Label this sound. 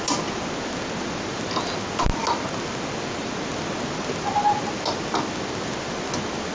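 metal tools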